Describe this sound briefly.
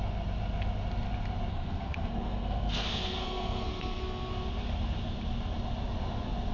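Inside an SA133 diesel railcar under way: steady low engine drone and running rumble.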